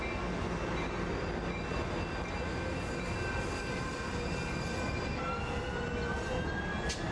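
Amtrak bilevel passenger coaches rolling past, a steady rumble of wheels on rail with high-pitched wheel squeal; one squeal tone slides upward in pitch in the second half, and there is a sharp click near the end.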